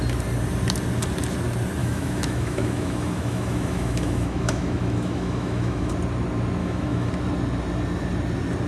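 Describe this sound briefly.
Cardboard packaging and plastic cookie wrappers rustling and crinkling as they are handled and torn open.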